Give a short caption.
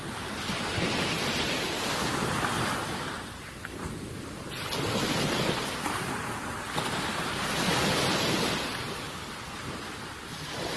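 Wind buffeting the microphone mixed with small waves washing against the rocks of a breakwater.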